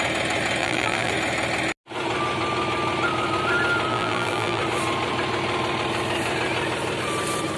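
A tractor-driven Swami Redlands round baler running: a steady mechanical drone from the engine and the baler's chains and sprockets. The sound cuts out for a moment about one and a half seconds in. From about two and a half seconds in, a faint high tone steps up and down in pitch over the drone.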